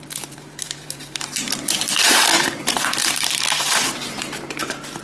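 A trading-card packet's wrapper being torn open and crumpled by hand: scattered crinkling that grows louder and denser about one and a half seconds in, then eases off near the end.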